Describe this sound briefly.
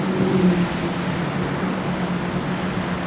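Motorboat engines droning over the wash of waves and wind, the drone swelling and easing.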